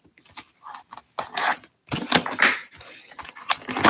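A sealed cardboard trading-card box being slit along its glued sides and pried open: short scraping and tearing bursts, thickest around the middle, with a sharper crack as the flap pops free at the end.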